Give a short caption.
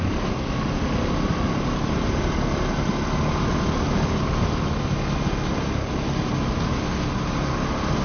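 Motorcycle engine running steadily while riding over a gravel forest road, with tyre and road noise from the loose surface mixed in.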